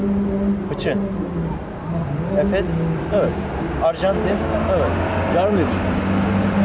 Fullmoon Nachtspaziergang Part XII
Fullmoon on Istanbul, walking down to Osmanbey. Getting tired of walking, sitting down on a table at the Café Prestij, making oneself understood to order a beer, scenic view on the crossroads. End of the walk.
Istanbul Province/Istanbul, Turkey, 23 October 2010